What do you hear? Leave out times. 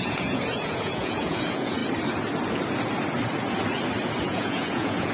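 Muddy rainwater floodwater rushing over a rural track and along a field edge: a steady wash of running water.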